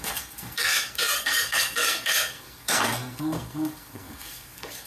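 Metal kitchen utensils clattering: a quick run of rattling knocks for about two seconds, then one sharp knock about three seconds in that rings briefly.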